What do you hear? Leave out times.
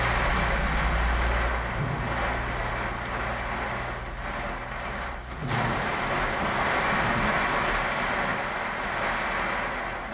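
Heavy rain pouring down on a flooded road, a dense steady hiss, with motor vehicles driving through the water.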